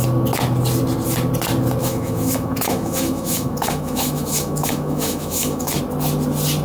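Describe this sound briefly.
A deck of tarot cards being overhand-shuffled in the hands.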